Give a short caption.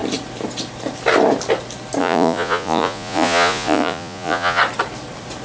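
Meerkat growling in a dozen or so short, harsh bursts at irregular intervals: a defensive warning at another meerkat trying to take its food.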